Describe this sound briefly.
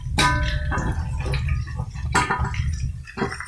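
Metal spatula stirring in a wok of fried chicken and tofu, giving a few scrapes and ringing clinks.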